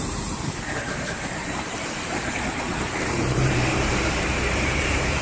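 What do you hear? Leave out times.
Airport ramp ambience beside a parked jet airliner: a steady high-pitched whine over a low rumble, with voices in the background.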